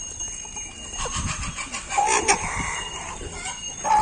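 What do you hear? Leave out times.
Farmyard animals calling.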